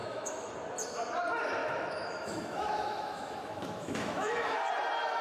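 Futsal play on a wooden hall floor: the ball knocked and bouncing, sneakers squeaking and players shouting, all echoing in the hall.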